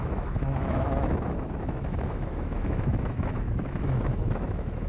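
Wind buffeting the microphone on a moving motorcycle, over the steady running of the motorcycle's engine.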